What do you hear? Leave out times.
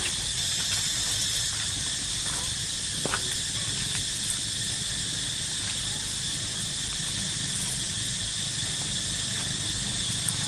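Steady high-pitched drone of an insect chorus.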